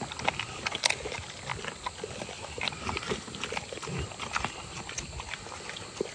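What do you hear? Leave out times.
A group of mastiff dogs eating raw chicken: many small irregular crunches and clicks as they bite and chew the meat and bones.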